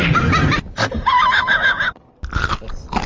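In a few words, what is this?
cat chewing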